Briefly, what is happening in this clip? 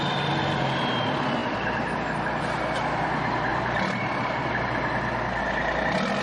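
Heavy truck engine running, its pitch rising and falling again and again as it revs and eases off.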